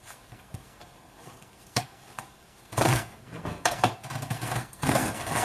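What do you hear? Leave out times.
Packing tape on a cardboard shipping box being slit and torn open with a pointed blade: a series of short scraping, tearing strokes.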